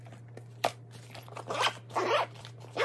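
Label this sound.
zipper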